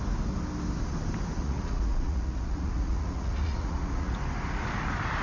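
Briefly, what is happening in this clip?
Street traffic: a steady rumble of motor vehicles.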